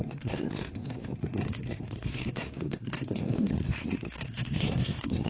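Crinkling, crackling handling noise from the plastic-wrapped shell of an L.O.L. Surprise ball being turned over and unwrapped by hand, with many small irregular clicks.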